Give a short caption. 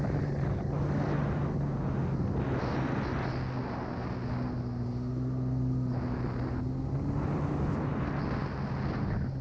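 Two-stroke stand-up jet ski engine running under way, its pitch stepping up several times as the rider opens the throttle, over a constant rush of wind and water spray.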